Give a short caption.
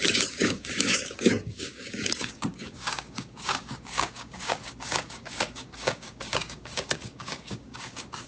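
Slime being squeezed and kneaded by hand.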